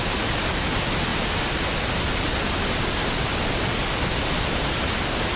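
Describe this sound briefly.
Steady hiss of static, even and unchanging throughout, with no other sound on top of it.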